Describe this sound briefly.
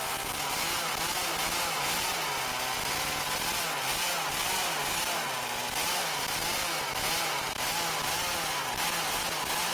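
CRRC GW26i water-cooled 26cc two-stroke gasoline engine in an RC boat running loudly on its first run, out of the water, its speed wavering up and down with light throttle.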